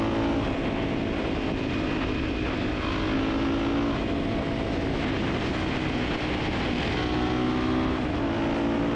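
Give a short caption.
Dirt bike engine heard on board, running at road speed, its pitch rising and falling repeatedly with throttle and gear changes, over steady wind rush.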